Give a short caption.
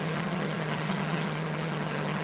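Chinese mini lathe running at a steady speed, its motor and headstock gears giving a steady hum with one strong low note.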